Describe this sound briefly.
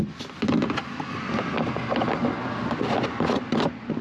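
Hand tools and hard plastic cargo-area trim being handled.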